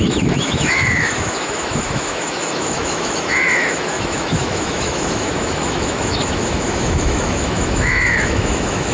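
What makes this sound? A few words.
crow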